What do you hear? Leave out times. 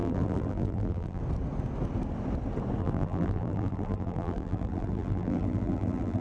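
KTM 950 Adventure's V-twin engine under way.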